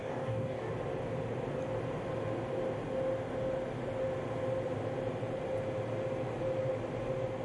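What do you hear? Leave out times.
Car wash dryer blowers running steadily, a loud constant rush of air with a steady hum under it, heard from inside the car's cabin.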